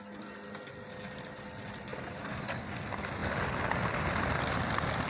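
Wings of a large flock of racing pigeons clattering and flapping as the birds burst out of the transport truck's opened crates and take off. The sound builds steadily louder as more birds leave.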